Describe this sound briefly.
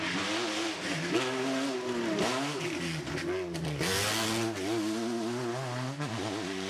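Rally cars on a dirt special stage, engines revving hard with the pitch dropping and climbing again at each gear change.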